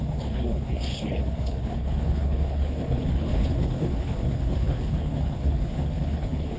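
The 1960 Willys Station Wagon's engine and drivetrain run at a slow, steady crawl, heard from inside the cab as a continuous low rumble. A few light clicks and a brief hiss about a second in ride on top.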